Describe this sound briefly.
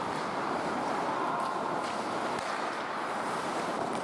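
Ice hockey play on an indoor rink: a steady rush of skate blades on the ice, echoing in the hall.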